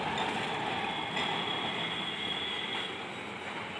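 Electric street tram rolling past on rails set in the road: a steady rumble of steel wheels on track, with a thin, high wheel squeal through most of it.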